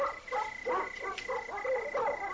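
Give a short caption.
A night chorus of frogs croaking.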